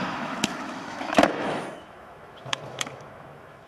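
Skateboard grinding along a metal flat bar with a rough scrape, then a loud clack of the board landing about a second in. The wheels then roll more quietly on concrete, with a few light clicks.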